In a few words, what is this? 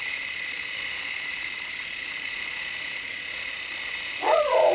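dog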